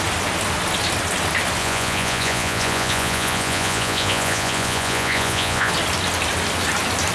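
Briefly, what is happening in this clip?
Steady rain falling, an even hiss with individual drops tapping clearly here and there.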